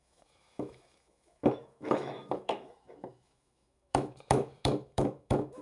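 A metal meat mallet pounds a bone-in pork chop through cling film on a wooden cutting board. A few scattered knocks come in the first half, then a quick run of blows about three a second over the last two seconds.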